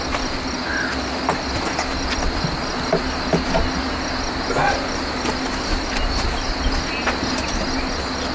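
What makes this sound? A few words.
insects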